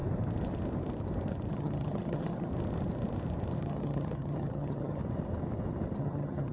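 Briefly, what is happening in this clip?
Steady low rumble of a car's engine and tyres heard from inside the moving car.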